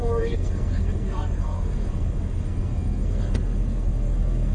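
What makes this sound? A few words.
car engine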